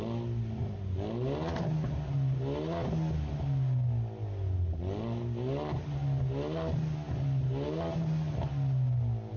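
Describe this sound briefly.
2020 Ford Mustang's 2.3-litre turbocharged four-cylinder engine running through a full turboback exhaust.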